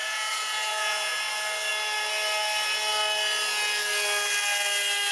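Electric motor and propeller of an RC foam F-22 model jet whining in flight, a steady pitched whine that steps a little in pitch a few times and grows louder about four and a half seconds in.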